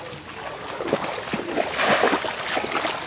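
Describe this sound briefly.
Shallow water splashing and sloshing as a man wades and plunges a bamboo polo fishing cage into it.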